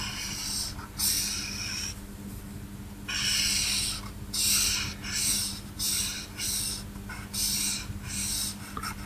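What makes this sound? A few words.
marker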